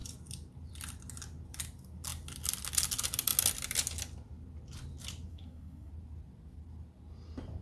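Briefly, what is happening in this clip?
Hands handling a Polaroid print on a wooden table: scattered small clicks and rustles.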